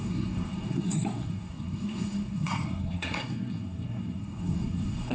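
Fork and plates clinking at a dining table: a few scattered light clinks, then a louder knock near the end.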